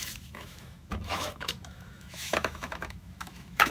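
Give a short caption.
ATG adhesive tape gun drawn in short strokes along a cardstock panel, the tape rasping off and tearing, along with paper being handled and pressed down. The rasps and clicks come scattered and short.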